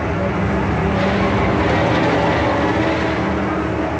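A steady, low droning hum made of several held low pitches over a soft hiss.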